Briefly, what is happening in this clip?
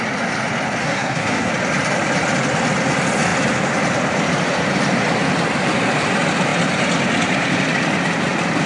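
A pair of Class 47 diesel locomotives with Sulzer engines working in multiple, approaching and passing at speed.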